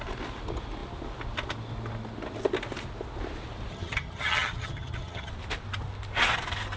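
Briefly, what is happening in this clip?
An ARQ 270° vehicle awning being pulled open by hand.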